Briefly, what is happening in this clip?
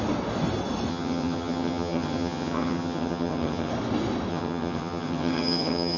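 Passenger coaches rolling slowly through station points on a curve, their wheels squealing in several high tones over a steady rumble and light clatter.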